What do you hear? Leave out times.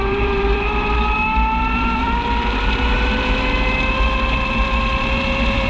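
Side-by-side UTV engine and drivetrain whining under way on a dirt trail, its pitch rising and falling in long slow sweeps as the speed changes, over a steady low rumble.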